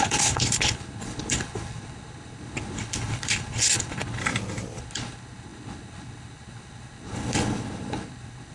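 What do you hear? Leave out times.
Crinkling and tearing as a Kinder Joy egg's foil seal is peeled off its plastic capsule by hand, with clicks of the plastic capsule being handled and opened. The sound comes in short irregular bursts.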